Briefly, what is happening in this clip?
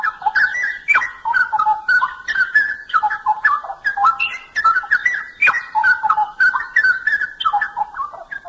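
Straw-headed bulbul (cucak rawa) singing.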